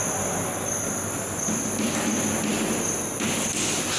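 Chalk scratching and tapping on a blackboard as a word is written, in short strokes, over a faint steady high-pitched whine.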